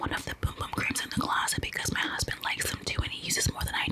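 A woman whispering close to the microphone, in quick, breathy, unvoiced speech.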